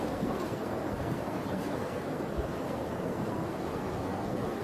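Steady rush of flowing stream water, with wind buffeting the microphone.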